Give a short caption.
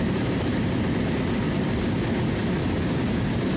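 Steady cabin drone of a Cessna 208 Caravan's single PT6A turboprop engine and propeller, mostly a low rumble that holds level throughout, on the approach to landing.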